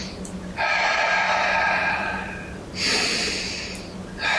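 A man breathing audibly while holding a Pilates plank: three long breaths, each starting suddenly and fading off.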